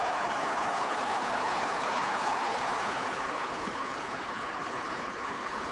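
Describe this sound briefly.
Steady tyre and road noise of a car cruising at freeway speed, heard from inside the cabin, swelling louder a few times as vehicles pass alongside.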